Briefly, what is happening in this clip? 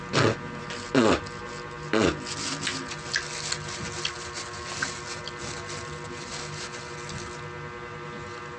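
Clear plastic food bag crinkling and small clicks of eating from it over a steady electrical hum.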